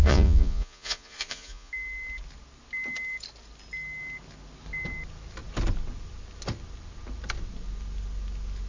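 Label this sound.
car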